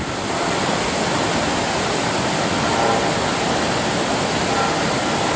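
Steady roar of rushing water from Niagara Falls and its rapids.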